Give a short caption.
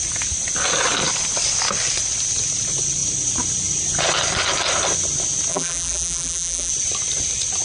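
Steady high-pitched insect chorus, with two brief rustles of sticks being handled.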